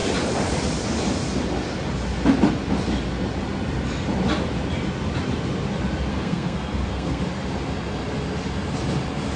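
Osaka Metro 30000-series subway train running between stations, heard from inside the passenger car: a steady rumble of wheels on rail, with a couple of short knocks about two and a half and four and a half seconds in.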